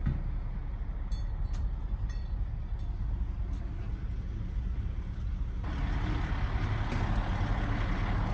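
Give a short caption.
Military cargo truck's diesel engine idling with a steady low rumble.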